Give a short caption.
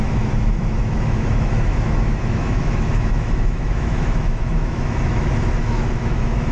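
Intercity coach engine and road noise heard from inside the cab, steady and loud.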